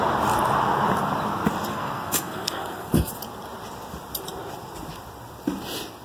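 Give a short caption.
Footsteps and handling knocks of a hand-held phone while walking from a porch through a doorway onto a wooden floor: a few scattered soft knocks.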